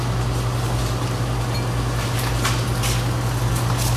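A steady low mechanical hum, with a few faint clicks in the second half.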